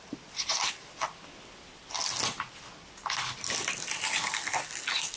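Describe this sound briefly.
Protective release paper being peeled back off the sticky canvas of a diamond painting kit.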